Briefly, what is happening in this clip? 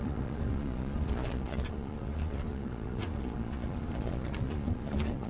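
CAT 304 CR mini excavator's diesel engine running steadily under work. Scattered sharp clanks and knocks come from the bucket and arm working dirt.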